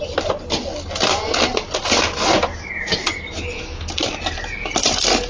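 Crinkling of a clear plastic bag and rustling of cardboard packaging as an action figure is unpacked by hand: irregular sharp crackles, loudest about a second in, again around two seconds in, and near the end.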